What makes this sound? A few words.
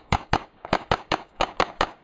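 gunshots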